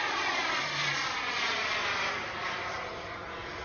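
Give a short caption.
Kingtech K60 turbine of an HSD Super Viper RC jet making a flyby.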